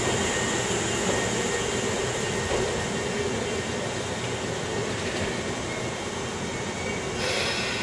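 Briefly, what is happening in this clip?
Izukyu 8000 series electric train rolling slowly alongside the platform as it pulls in and brakes, a steady rumble of wheels and running gear.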